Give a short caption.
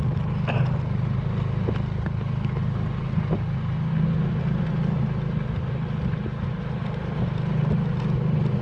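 Motor scooter engine running steadily as it is ridden, a constant low hum with faint road and wind noise.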